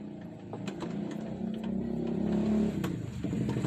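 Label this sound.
vehicle engine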